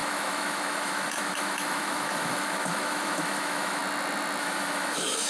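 Steady microphone hiss and low mains hum, with a few faint clicks about a second in and a short breathy rush of noise near the end.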